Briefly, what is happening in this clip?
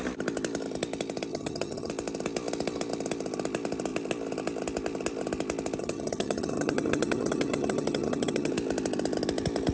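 Two-stroke chainsaw engine running without cutting.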